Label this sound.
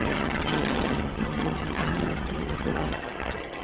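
tractor engine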